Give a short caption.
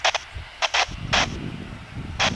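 Airband radio static: a few short crackles.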